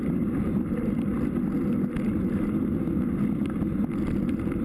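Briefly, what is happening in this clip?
Mountain bike rolling over a gravel road, heard from a camera mounted on the bike: a steady low rumble of tyres on gravel with small rattles and wind on the microphone.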